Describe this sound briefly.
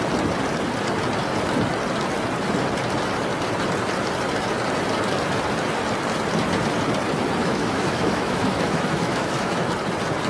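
Steady rain falling.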